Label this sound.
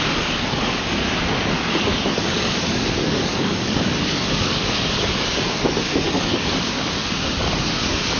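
steam whistle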